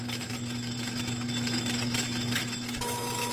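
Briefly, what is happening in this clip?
Metal lathe running while a knurling tool presses a knurl into a spinning steel pin, a steady machine sound with a low hum.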